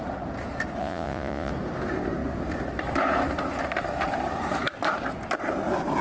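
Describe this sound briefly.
Skateboard wheels rolling loudly over smooth pavement, with sharp clacks of the board snapping and landing through tricks.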